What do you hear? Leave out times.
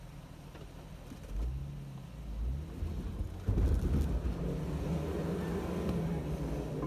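Jeep Wrangler TJ engine running at low speed while crawling over rocks, heard from inside the cab.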